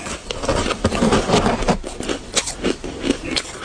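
Close-miked crunching and crackling of frosty ice being chewed and handled, a dense run of irregular sharp cracks.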